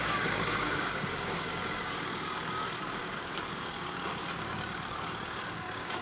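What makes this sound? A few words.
tractor engine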